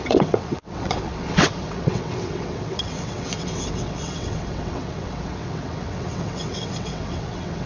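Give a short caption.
Compact fluorescent bulbs handled in the fingers.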